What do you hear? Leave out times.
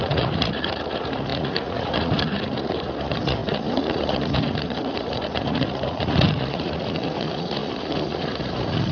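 Plarail toy train with an on-board camera car running along plastic track, its small battery motor whirring and its plastic wheels rattling, with frequent clicks over the track joints.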